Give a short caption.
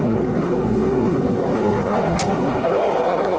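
Propane gas burner of a Devil Forge furnace running at full blast, a steady loud rushing noise, while it heats a crucible of copper wire to melting.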